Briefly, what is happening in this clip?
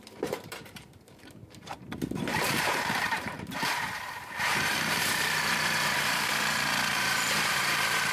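Reciprocating saw with a metal-cutting blade cutting out old window framing: a few short knocks and brief bursts first.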